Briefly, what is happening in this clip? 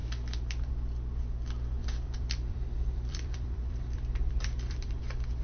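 A trading card being slid into a clear soft-plastic card sleeve.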